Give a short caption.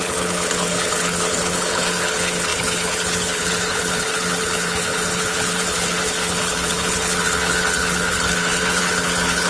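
Porsche Cayenne Turbo (957) 4.8-litre twin-turbo V8 idling steadily with a quick, regular ticking from the engine, which the owner fears may be piston slap.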